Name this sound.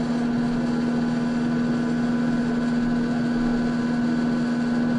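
hum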